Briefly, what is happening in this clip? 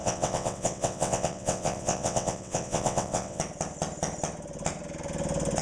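1928 Maytag Model 92 long-base two-stroke, single-cylinder engine running, with sharp exhaust pops.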